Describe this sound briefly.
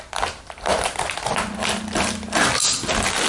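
Handling noises from cutting a rubber-backed doormat with a utility knife: scattered light clicks and scrapes.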